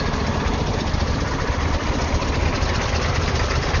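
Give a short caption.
A procession of vintage tractors driving past one after another, their engines running with a steady low throb.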